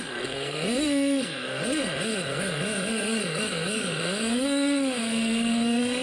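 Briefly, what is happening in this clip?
Nitro engine of an HPI Trophy Buggy (V1 3.5), heard from a camera mounted on the car, revving up and down again and again with short steady stretches between.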